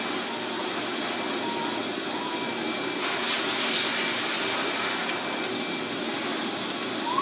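Electric blower motor running steadily, a continuous whoosh. A short rising squeal near the end.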